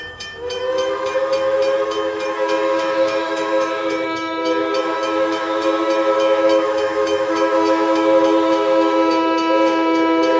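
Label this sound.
steam locomotive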